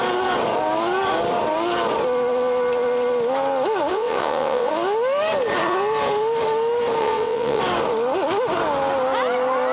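Drift car's engine heard from a camera on the car, revving up and down in quick blips, with stretches held at a steady, even pitch in between.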